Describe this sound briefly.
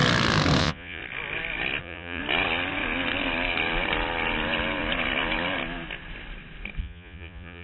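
Motocross dirt bike engines. After a loud opening.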